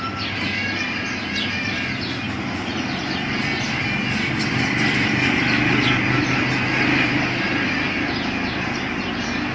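Steady background ambience with faint short bird-like chirps, and a broad rise and fall in the noise through the middle, like traffic passing.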